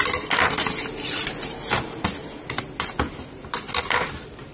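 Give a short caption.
Table-top handling noises.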